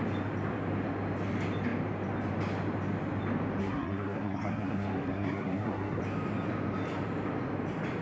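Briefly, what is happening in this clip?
Belt conveyors and packing-plant machinery carrying filled cement bags, running with a steady low hum under a dense mechanical rumble and faint scattered clicks.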